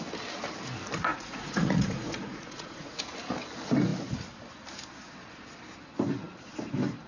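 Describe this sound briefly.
Goats jostling to feed from a hand at a wooden pen: irregular knocks and rustles against the boards.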